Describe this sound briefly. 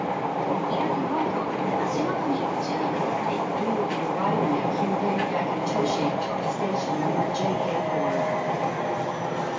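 Running sound inside a JR Kyushu 303 series electric train's motor car (Hitachi IGBT VVVF drive) under way: a continuous rumble with steady motor tones and wheels clicking irregularly over the rails.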